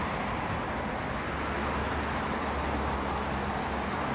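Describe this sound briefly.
Variobahn low-floor tram waiting at a stop under steady street and traffic noise.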